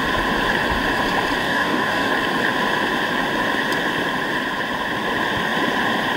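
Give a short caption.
Rushing water of a mountain stream's rapids, a steady, even noise.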